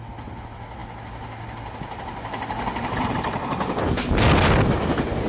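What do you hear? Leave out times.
SEPTA Silverliner IV electric multiple-unit commuter train approaching and passing close by, the rumble of its wheels on the rails growing steadily louder.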